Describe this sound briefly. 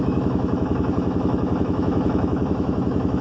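Motorboat engine running steadily at an even speed, a fast, regular chug that carries on unbroken.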